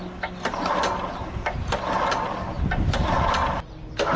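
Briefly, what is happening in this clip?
Small petrol engine of a homemade longtail boat motor running unevenly.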